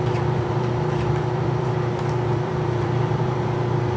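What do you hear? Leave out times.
Steady hum of a laminar flow hood's blower fan running, with a few faint clicks as plastic centrifuge tubes and their screw caps are handled.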